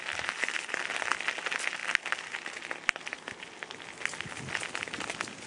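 Irregular crunching and crackling of footsteps on a gravel path, mixed with rustle from the handheld camera.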